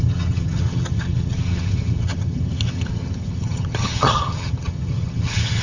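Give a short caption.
Irregular scratching, scraping and crunching as a metal rod and gloved fingers dig loose grit and rock debris out of a small crystal pocket (vug) in the rock. The clicks and scrapes come unevenly throughout, over a steady low hum.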